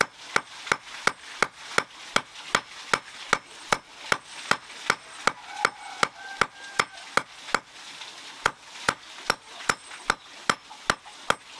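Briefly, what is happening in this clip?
Hand hammer striking red-hot iron on a stone anvil.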